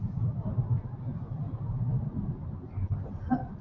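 Low, fluctuating rumbling background noise on an open video-call line while a reply is awaited, with a faint short sound about three and a half seconds in.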